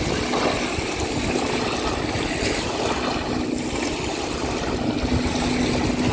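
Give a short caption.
Wind buffeting the microphone over water lapping at a beach.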